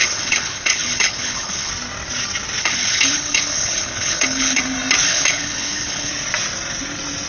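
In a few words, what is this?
hammer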